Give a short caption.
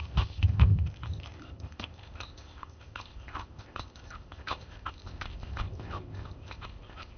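Greyhound chewing and gnawing a raw beef paddywack.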